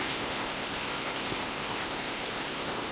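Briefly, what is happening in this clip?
Nitro-fuelled front-engine dragster engine running at a static fire-up, so loud that the recording is a dense, distorted wall of noise; its pitch shifts in steps a few times.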